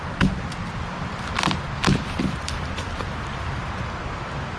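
A blade chopping and splitting into a downed pine log to get out resin-soaked fatwood: a handful of sharp knocks, the loudest about half a second in and about two seconds in, with a quick double knock between them.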